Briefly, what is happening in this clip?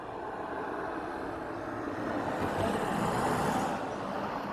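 A car approaching.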